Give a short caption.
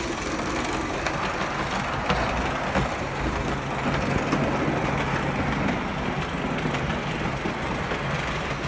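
Märklin E141 model electric locomotive and two Piko coaches running on the model railway track: a steady rattle of small metal wheels rolling over the rails with fast fine clicking, over a low motor hum.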